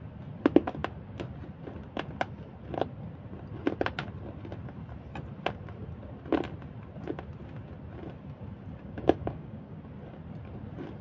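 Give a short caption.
A person eating idli close to the microphone: wet mouth smacks and chewing clicks at irregular intervals, sometimes two in quick succession.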